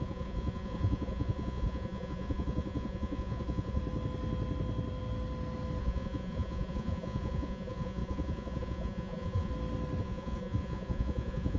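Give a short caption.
Bell UH-1 helicopter in level cruise, heard from inside the cabin: a steady rotor beat and turbine engine noise with a constant whine.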